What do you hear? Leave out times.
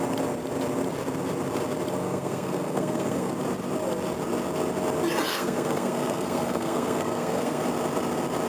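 2008 New Flyer D40LF city bus with its Cummins ISL diesel and automatic transmission, heard from inside the cabin while driving. The steady drone of the engine and drivetrain changes in pitch a few times as the bus pulls along.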